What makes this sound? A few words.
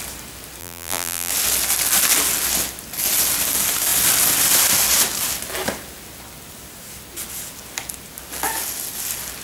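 bubble wrap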